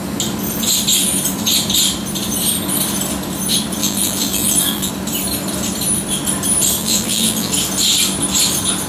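Irregular rustling and crackling from close handling, with gloved hands working over the dog's lips and fur, over a steady low hum.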